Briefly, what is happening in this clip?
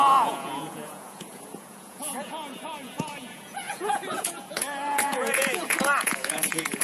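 Players shouting on a football pitch.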